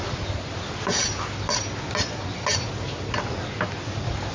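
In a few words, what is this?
cleaver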